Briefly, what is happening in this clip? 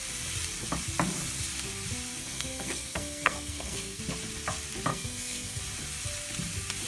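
Chopped onion and garlic sizzling gently in a nonstick frying pan over low heat, stirred and scraped with a spatula that clicks against the pan again and again.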